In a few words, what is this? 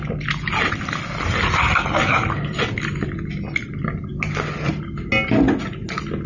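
spoon and pan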